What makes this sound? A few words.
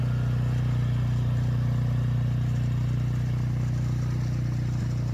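quad bike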